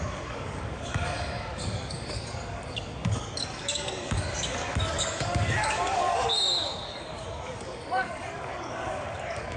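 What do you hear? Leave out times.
Crowd chatter echoing in a school gymnasium, with basketballs bouncing on the hardwood floor.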